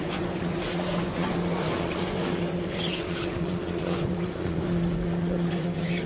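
A boat's engine running at a steady pitch, with wind on the microphone and water washing against the rocks.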